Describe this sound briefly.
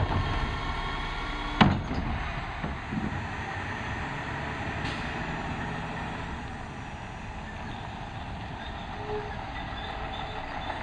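Peterbilt 320 rear-load garbage truck with a Heil 5000 body running.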